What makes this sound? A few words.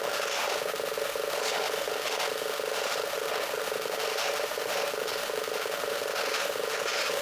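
marker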